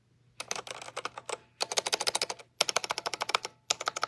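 Womier WK61 mechanical keyboard with red linear switches being typed on for a sound test: four quick runs of rapid keystrokes separated by short pauses, after a brief quiet moment at the start.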